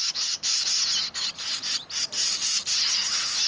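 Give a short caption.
Swallow nestlings in a mud nest calling to be fed.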